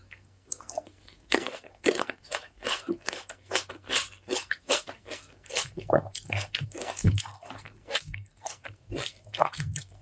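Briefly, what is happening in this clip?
Close-miked eating: a person biting and chewing crisp food, a dense stream of sharp crunchy crackles.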